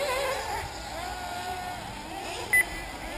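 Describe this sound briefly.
Several 1/8-scale nitro RC buggies' small two-stroke glow engines whining, their pitch rising and falling as they rev through the track.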